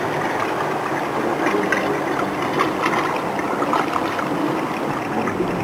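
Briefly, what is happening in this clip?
Steady running water, a continuous rush with small scattered splashes.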